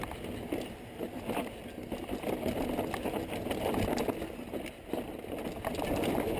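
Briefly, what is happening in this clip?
2014 Kona Process 134 full-suspension mountain bike descending a dry dirt singletrack: a continuous rumble and rattle of tyres on dirt and the bike's parts, mixed with wind noise, rising and falling in loudness with the terrain.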